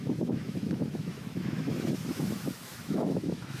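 Wind buffeting the microphone in irregular gusts, a low rumble that surges and drops.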